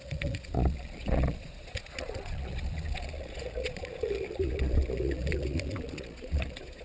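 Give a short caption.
Underwater sound.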